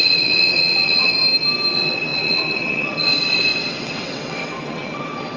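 Electric train's steel wheels squealing against the rails at low speed, two steady high-pitched tones over the rumble of the running gear. The squeal stops about three seconds in, and the train noise then eases off.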